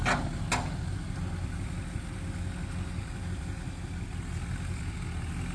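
Massey Ferguson tractor engine idling steadily, running after starting trouble that was blamed on the fuel supply and carburetor. Three sharp clicks sound in the first second.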